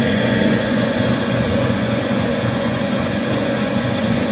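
Electric band saw running steadily with its blade free, not cutting: a constant machine hum made of several steady tones.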